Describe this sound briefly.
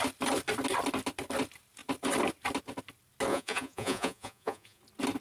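Black spatula stirring and scraping minced chicken and sauce around a nonstick frying pan. It makes a quick, irregular run of scrapes and taps, with a few short pauses.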